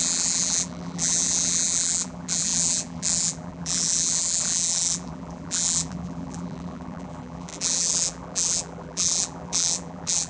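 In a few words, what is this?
spray can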